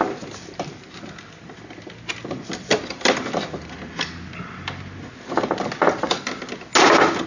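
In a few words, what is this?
plastic housing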